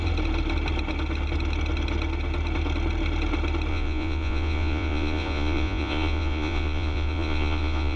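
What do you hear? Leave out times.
Small go-kart engine idling steadily with the kart at a standstill.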